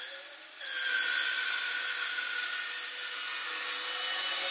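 Homemade wooden bandsaw with a narrow quarter-inch blade cutting slowly through a deep tilt cut in a wooden paddle blank: a steady noisy whine with a high singing tone. It eases off about half a second in, picks up again, and cuts off suddenly near the end.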